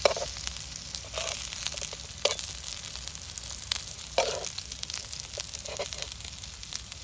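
Masala-coated raw plantain slices sizzling as they shallow-fry in oil in a pan, with sharp taps and scrapes of a metal spatula and knife against the pan, about seven, as the slices are turned.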